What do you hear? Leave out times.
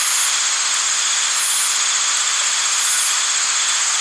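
Night insects trilling steadily.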